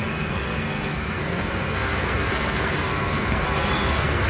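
Steady background noise with a low rumble and hiss, with no distinct events.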